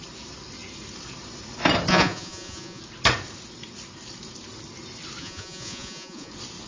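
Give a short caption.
Gas-stove grates and burner parts being washed in a kitchen sink: repeated metal knocks and clatters against the sink under a steady hiss of running tap water.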